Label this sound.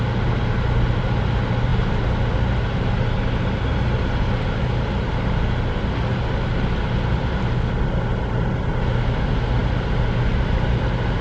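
engine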